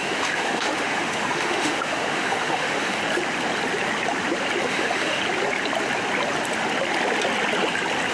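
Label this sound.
river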